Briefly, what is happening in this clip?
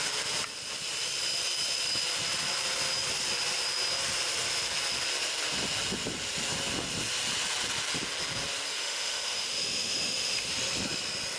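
Six electric motors and propellers of a Droidworx AD-6 hexacopter flying close overhead: a steady buzzing whine that rises and falls a little with throttle. Low gusty rumbles of air hit the microphone now and then.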